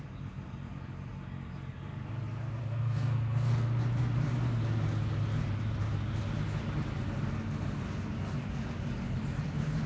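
Engine running with a steady low hum, growing louder about two and a half seconds in and then holding steady.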